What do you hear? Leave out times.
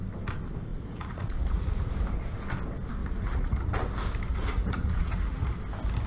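Laptop keyboard typing: quick, irregular key clicks from several people at once, over a low steady room rumble.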